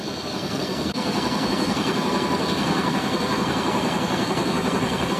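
A yacht's 16-horsepower Yanmar inboard diesel running steadily, with an even, rapid pulse.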